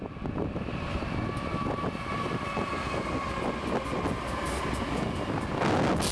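BNSF GE ES44C4 diesel-electric locomotives with GEVO-12 V12 engines passing close at track speed. Their engines make a deep rumble with a steady whine above it, followed by the wheels of the loaded container cars on the rails. A loud rushing hiss comes in near the end.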